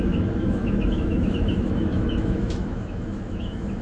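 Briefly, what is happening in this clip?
Easter Egger chicks peeping: many short, high peeps, scattered and frequent, over a steady low hum.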